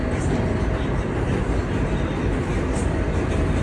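New York City subway J train running, a steady rumble of wheels on the track heard from inside the car.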